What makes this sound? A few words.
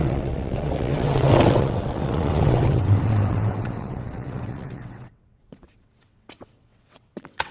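SUV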